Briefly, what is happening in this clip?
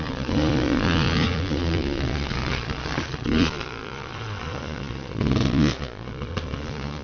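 Enduro motorcycle engine revved in repeated bursts, its pitch climbing and falling again and again, as the bike is wrestled up a steep slope. Several sharp knocks come in between the revs.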